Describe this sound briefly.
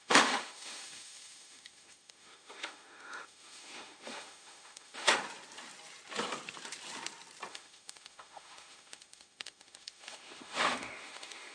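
A small fire crackling and popping after a quiet start, with three sharper, louder cracks spread through.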